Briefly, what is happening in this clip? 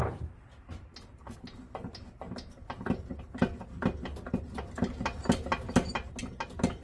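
Metal hand tools clinking and tapping on engine parts while working a tight-fitting flywheel off a VW engine.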